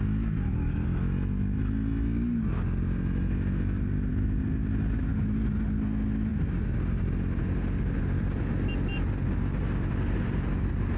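Triumph Speed 400's single-cylinder engine pulling hard under acceleration, its pitch climbing, dropping at an upshift about two and a half seconds in, then climbing again. From about six and a half seconds a steady rushing of wind and road noise covers the engine note as the bike cruises.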